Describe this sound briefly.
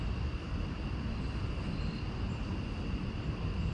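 Woodland ambience: a constant high insect trill over a steady low rumble, with a few short high chirps scattered through it.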